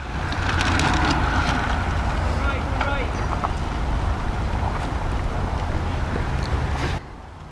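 Wind buffeting the camera microphone as a low, steady rumble that cuts off suddenly about seven seconds in.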